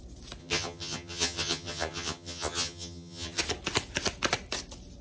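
Tarot deck being shuffled overhand, cards flicking and tapping against each other in a quiet, uneven run of many short clicks.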